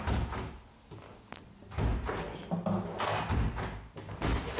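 White MDF wardrobe drawers being pushed shut and pressed to release their push-to-open (touch-latch) fittings: a series of knocks and thuds, with a sharp click about one and a half seconds in.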